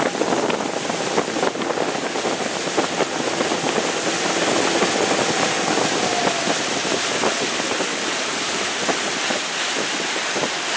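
Wind buffeting the microphone on a motorboat under way, over the rushing churn of its wake.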